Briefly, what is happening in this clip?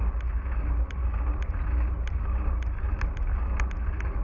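Mountain bike riding over rough ground, heard through an action camera: a steady low wind rumble on the microphone with frequent sharp clicks and knocks from the bike rattling.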